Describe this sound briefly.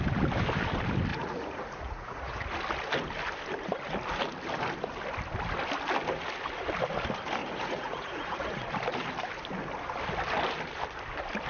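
Canoe paddle splashing and churning the water beside a Canadian canoe during sculling and draw strokes, a steady run of small splashes.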